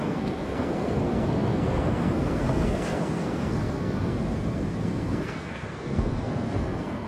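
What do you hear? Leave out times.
Loud rushing whitewater of a river rapid churning around a kayak, swelling and easing but never stopping, with wind buffeting the microphone.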